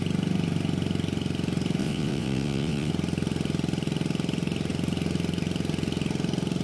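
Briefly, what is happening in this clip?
Small stationary engine running at a steady speed to drive a paddy (rice) thresher as the crop is threshed.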